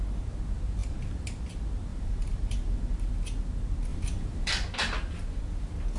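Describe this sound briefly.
A small metal hand tool clicks and scrapes in a freshly tapped rocker-stud hole in a motorcycle cylinder head, as it is cleaned out. Scattered light metallic clicks from handling tools follow.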